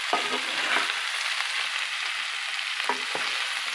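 Beef and vegetable stir-fry sizzling steadily in a nonstick frying pan as a wooden spoon stirs it, with a few short scrapes of the spoon against the pan, about a third of a second in, near one second and around three seconds in.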